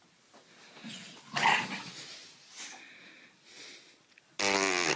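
Small terrier-type dog chasing its tail, making scattered quiet noises as it spins, then one loud, low, half-second growl near the end.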